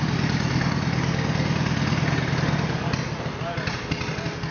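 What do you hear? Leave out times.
1926 Indian Scout V-twin motorcycle engine running loud and steady inside the wooden drome.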